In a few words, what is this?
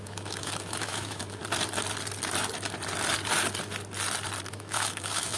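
plastic bag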